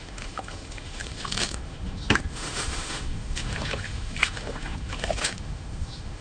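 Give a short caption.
Hands washing leafy greens in a plastic basin of water.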